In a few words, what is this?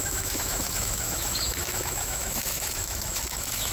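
pigeon wings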